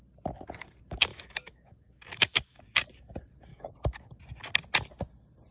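Brayer rolling through sticky printmaking ink, giving an irregular crackle of small clicks and snaps. Such a crackle is the sign of a thin, even coat of ink; with too much ink the roller is silent.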